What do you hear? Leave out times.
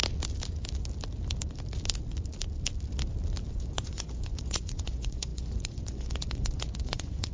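Wood fire burning in a fireplace: a steady low rumble from the flames, with frequent small irregular crackles and pops from the burning logs.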